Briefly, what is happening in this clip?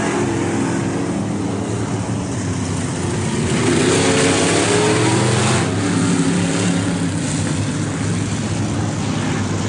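A pack of dirt-track SportMod race cars running, their V8 engines rising and falling in pitch as the cars pass one after another. The engines are loud throughout.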